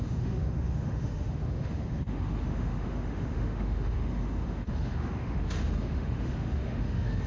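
Steady low rumble of background noise, broken by abrupt changes where clips are cut together, with a single short click about five and a half seconds in.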